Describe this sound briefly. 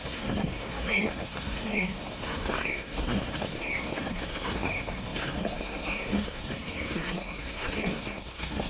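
Night insect chorus of crickets in forest: a steady high trill.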